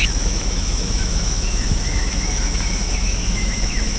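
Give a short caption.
Forest ambience of insects: a steady high drone.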